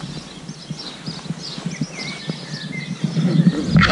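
Small birds chirping and twittering in the morning outdoors, with scattered faint knocks. About four seconds in, a loud rustle and thump.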